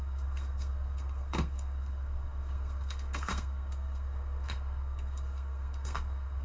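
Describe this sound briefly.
Scattered light clicks and taps of typing on a computer keyboard, with a few sharper, louder clicks, over a steady low hum.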